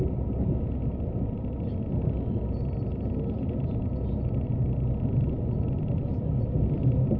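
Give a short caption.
Inside a diesel limited express train running at speed: a steady rumble of wheels on the rails and running gear.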